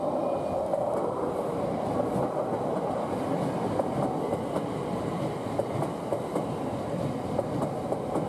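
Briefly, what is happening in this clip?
Container freight train wagons rolling past close by, their wheels clicking over the rail joints.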